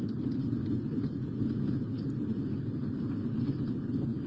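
Steady low room rumble, with a few faint taps and clicks of a stylus on a tablet PC's screen as words are written.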